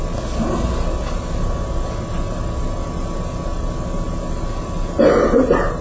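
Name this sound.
cough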